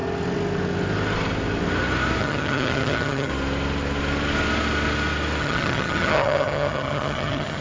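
Small utility-vehicle engine running steadily at low speed, its pitch shifting slightly about six seconds in.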